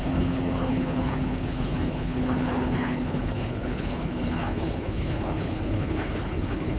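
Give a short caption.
Steady diesel drone of trains at a station: a Class 66 freight locomotive pulling container flat wagons away, with a passenger train standing alongside.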